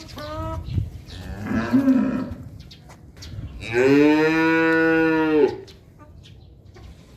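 Kajla sheep bleating: a short bleat at the very start and a rougher one about one and a half seconds in, then one loud, long, deep call about three and a half seconds in that lasts nearly two seconds.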